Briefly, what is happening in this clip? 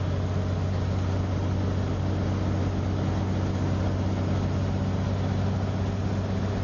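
1941 Dodge military panel truck driving at a steady speed, heard from inside the cab: the flathead six engine's steady drone with road and wind noise, and noise from a driver's door that needs adjusting.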